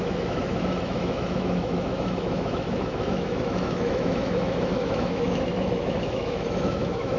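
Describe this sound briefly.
Harley-Davidson Street Bob 114's Milwaukee-Eight 114 V-twin idling.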